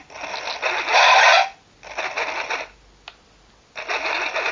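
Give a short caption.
Twin 90mm electric ducted fans cogging on startup.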